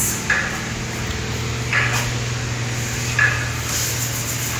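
A steady low hum with short, soft scuffs and rustles every second or so, as a man kneels on a rubber gym floor and rubs his hands together.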